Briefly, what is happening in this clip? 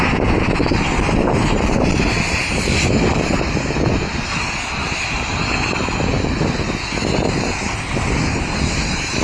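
City street traffic.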